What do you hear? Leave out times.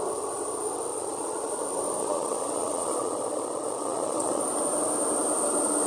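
Komatsu D85ESS-2 crawler bulldozer driving closer, its diesel engine running and its steel tracks clanking, getting louder throughout.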